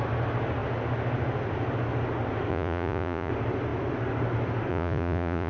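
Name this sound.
diesel locomotive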